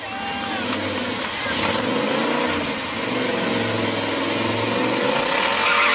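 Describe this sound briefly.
A motor vehicle's engine running hard, its pitch stepping up and down.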